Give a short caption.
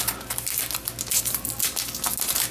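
Thin clear plastic sleeve crinkling as it is handled and pulled off a new tablet, in irregular crackles.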